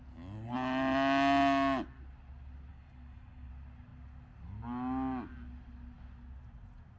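Hereford cattle mooing: one long, loud moo about half a second in that rises in pitch and then holds, and a second, shorter moo about four and a half seconds in.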